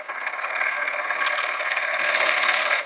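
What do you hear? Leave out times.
A flat hand file scraping across a steel clip part clamped in a vise.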